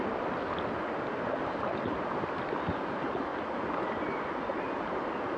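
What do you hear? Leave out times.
Shallow river running over stones, a steady rush of water.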